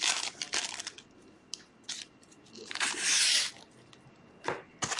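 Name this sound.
card pack wrapper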